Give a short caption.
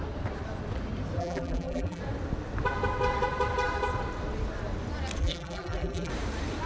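Busy city street ambience: a crowd of voices over a low traffic rumble.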